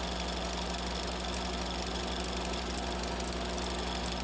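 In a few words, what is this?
machine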